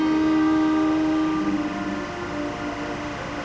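Live rock band with horns and keyboards playing a soft passage of long held notes. The top note steps down in pitch about two seconds in and again near the end.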